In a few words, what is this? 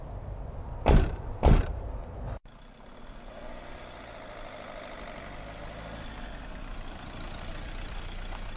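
car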